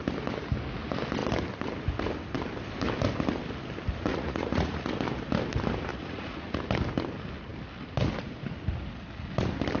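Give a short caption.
Aerial fireworks display.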